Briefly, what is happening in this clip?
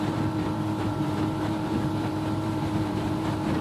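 Outboard motor on a john boat running at full throttle at a steady pitch, the boat up on plane.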